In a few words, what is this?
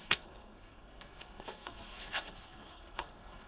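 power screwdriver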